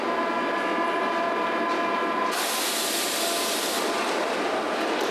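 Berlin U-Bahn F-type train standing at the platform: a steady electrical whine made of several held tones, then, about two and a half seconds in, a loud hiss of compressed air lasting about a second and a half.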